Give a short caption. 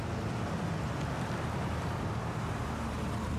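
Classic and muscle car engines rumbling as the cars drive past, one after another.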